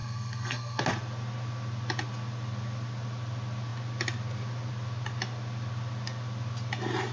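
Scattered clicks of a computer mouse, with a louder double click about half a second in, over a steady low hum.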